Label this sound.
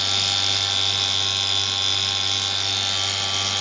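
sputtering rig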